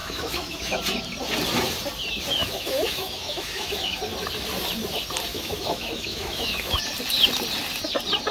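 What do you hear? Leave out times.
Chickens clucking and chicks peeping over and over in short, high chirps, with occasional rustles and knocks from bundles of fern greens being handled.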